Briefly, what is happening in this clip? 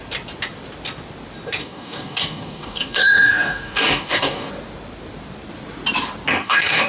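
Metal weight plates clinking and knocking against each other and the dumbbell handle as a dumbbell is being loaded.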